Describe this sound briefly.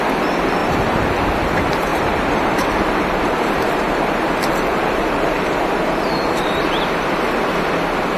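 Steady rushing of a rocky mountain river running fast over stones.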